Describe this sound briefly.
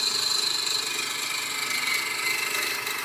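A turning tool cutting into a log spinning on a wood lathe, peeling off a stream of shavings with a loud, steady scraping rush.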